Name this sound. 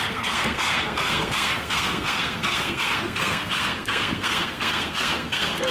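steam locomotive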